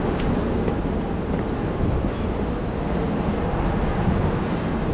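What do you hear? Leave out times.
Wind buffeting the microphone over a steady low outdoor rumble.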